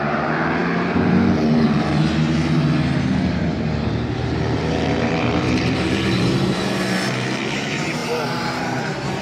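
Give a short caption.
Small racing motorcycle engines revving up and down through the gears as they lap the circuit.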